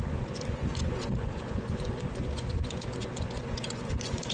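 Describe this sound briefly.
Plastic clicks and rattles of a yellow transforming robot-car toy being handled and its parts fitted together: many small irregular clicks with a few soft knocks.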